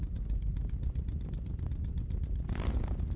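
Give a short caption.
Low, steady motorcycle engine rumble.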